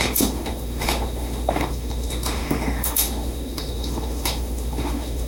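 Small scissor-style pet nail clippers snipping a ferret's claws: a few faint, sharp clicks spread over several seconds, the strongest about two and a half seconds in.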